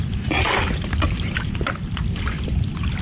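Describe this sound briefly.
Water splashing and sloshing in short bursts as a hooked largemouth bass is fought up to the side of a kayak.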